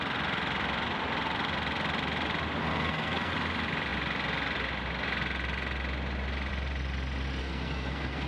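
Motor vehicle engine running steadily amid street traffic; a deeper engine rumble comes in about halfway through.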